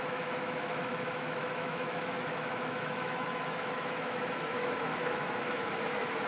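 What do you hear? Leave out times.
American Pacemaker engine lathe running under power, its 18-inch four-jaw chuck spinning.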